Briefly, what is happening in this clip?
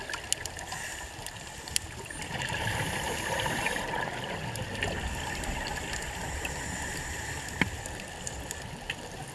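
Underwater sound of scuba breathing through a regulator: a hiss on each inhale.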